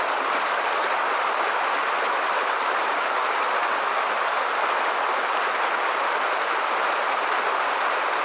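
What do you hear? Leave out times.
Insect chorus: a continuous, steady high-pitched drone over an even hiss.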